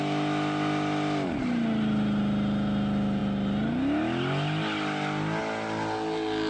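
Dodge Charger Scat Pack's 6.4-litre HEMI V8 held at high revs during a burnout. The pitch drops about one and a half seconds in, then climbs back up around three and a half seconds in and holds steady.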